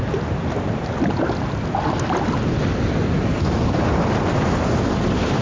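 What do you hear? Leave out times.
Ocean surf.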